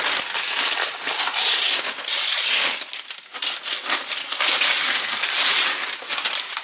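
Brown kraft packing paper crinkling and tearing as it is pulled open by hand, with a short lull about two and a half seconds in.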